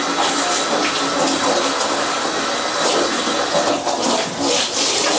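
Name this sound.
water tap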